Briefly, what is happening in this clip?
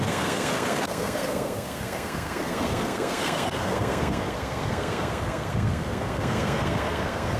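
Small sea waves breaking and washing up a pebbly beach, with wind buffeting the microphone in low rumbling gusts.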